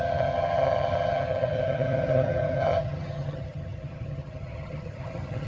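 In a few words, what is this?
ship whistle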